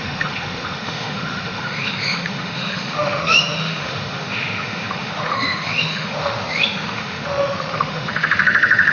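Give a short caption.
Wild birds calling.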